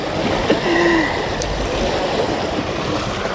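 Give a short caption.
Small waves lapping and splashing against the boulders of a rock breakwater, a steady wash of water noise.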